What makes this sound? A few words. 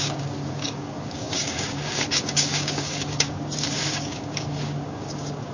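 paper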